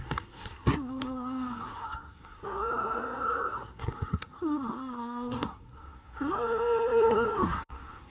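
Four long, drawn-out moaning calls of about a second each, alternating between a lower and a higher pitch, each dropping away at its end.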